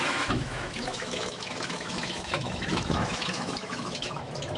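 Water from a Moen shower head spraying into a bathtub, a steady hiss that turns lower and more splashy about half a second in.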